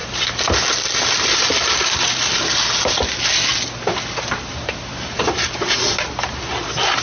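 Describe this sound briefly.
Cardboard and plastic packaging being handled and unpacked: scattered sharp taps and clicks.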